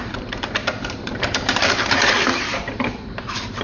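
Table saw miter gauge being slid along its slot in the saw's table top: a fast run of small clicks and rattles, busiest around the middle.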